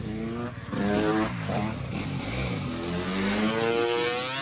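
Several scooter engines revving at once, their pitches rising and falling and overlapping.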